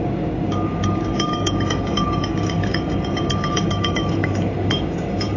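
Plastic spoon stirring quickly in a glass beaker, clinking against the glass about five times a second with a faint ringing from the beaker. It stops, and a single sharper knock follows about a second later.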